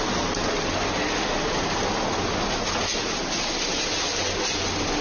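Steady hiss at a charcoal kokoreç rotisserie grill, with a few sharp clicks and paper sandwich wrappers rustling in the hands near the end.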